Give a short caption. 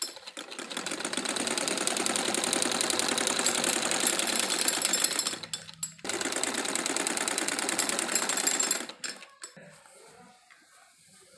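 Domestic sewing machine stitching through cloth with a fast, even rattle of needle strokes, running in two spells with a short stop between them.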